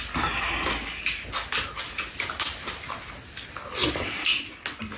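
Two people eating soupy curry and rice from bowls: slurping and chewing, with spoons tapping against ceramic bowls now and then, and a louder mouthful about four seconds in.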